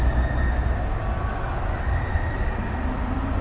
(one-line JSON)
{"title": "berlin, littenstr. - diffuse sound field in courtyard 2011", "date": "2011-12-22 21:15:00", "description": "backyard revisited together with Peter Cusack. this is one of my seasonal favourite places. have to go there in spring too.\n(tech note: SD702, rode nt1a AB 60cm, mics pointing to the buildings)", "latitude": "52.52", "longitude": "13.41", "altitude": "41", "timezone": "Europe/Berlin"}